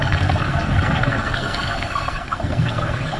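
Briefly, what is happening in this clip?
Scuba divers breathing through regulators, heard underwater.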